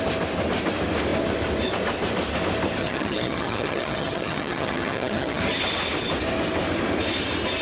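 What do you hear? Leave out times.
Freight train of hopper wagons rolling past at close range, a steady clatter of steel wheels over the rail joints.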